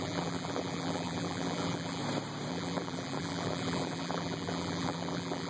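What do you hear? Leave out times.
Motorboat engine running steadily at towing speed, with wind buffeting the microphone and water rushing past.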